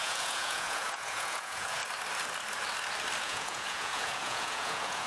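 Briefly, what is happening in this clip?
Model railway train running round the layout: a steady rattling whir of its motor and wheels on the track.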